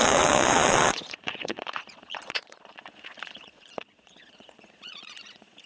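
Splashing, rushing river water at the surface. About a second in, it cuts to muffled underwater sound: faint clicks and crackling over the stony riverbed of a shallow stream.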